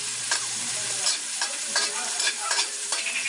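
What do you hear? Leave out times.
Garlic and onion sizzling in hot oil in a metal wok, with a metal spatula scraping and knocking against the pan at short, uneven intervals as they are stirred.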